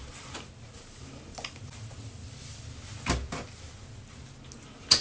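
A few soft knocks and clicks, as of small things being handled, over a faint steady low hum; the loudest knock comes about three seconds in, with a sharp click near the end.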